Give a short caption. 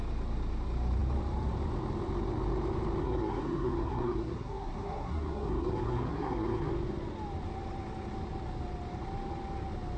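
Mercedes-Benz O405N2 city bus's diesel engine and drivetrain running on the move.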